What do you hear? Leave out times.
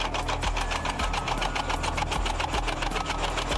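RNLI Talus MB-H crawler launch tractor's diesel engine running as it drives past close by, with a fast, even knocking beat.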